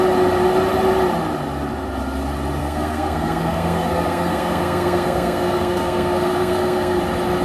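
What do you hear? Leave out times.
Komatsu D68ESS crawler dozer's diesel engine running at working speed.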